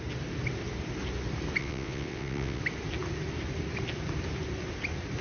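Wet sandals squeaking on wet pavement while walking, a short high squeak about once a second. The squeaks come from the sandals being wet.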